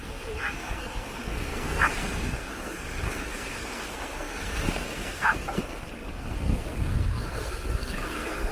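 Small Baltic Sea waves washing onto a sandy shore, with wind buffeting the microphone. A few short, distant high calls stand out, about half a second in, near the middle and near the end.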